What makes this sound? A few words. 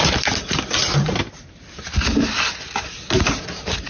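card pack wrapper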